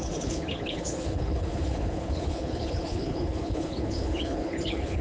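Short, scattered bird chirps over a steady low rumble.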